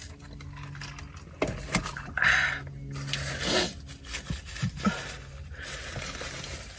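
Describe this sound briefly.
Paper napkin rustling and crinkling as it is handled, with scattered small clicks.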